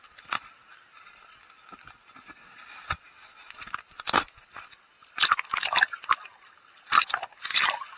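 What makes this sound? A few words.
water splashing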